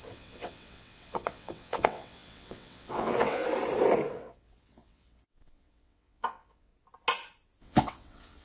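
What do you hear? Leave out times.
Handling of a small clear plastic box, with sharp clicks and a burst of rustling as its snap lid is pressed shut, against a steady, high pulsing tone. After the tone stops, a few separate sharp plastic clicks come as a plastic bottle cap is worked open.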